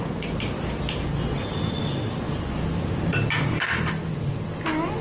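Metal spoon clinking against a glass bowl as spice is spooned in: a few light clinks early, then two sharper, louder clinks about three and a half seconds in.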